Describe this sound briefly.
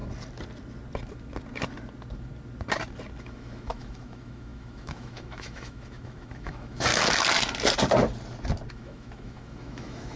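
Trading cards and packs being handled, with light scattered clicks and taps.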